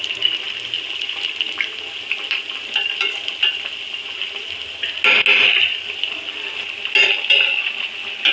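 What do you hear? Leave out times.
Singhara-flour and potato kachoris deep-frying in hot peanut oil in a metal kadhai, a steady high-pitched sizzle.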